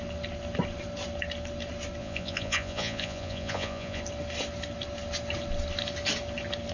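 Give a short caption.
Domestic cat eating wet cat food from a stainless steel bowl.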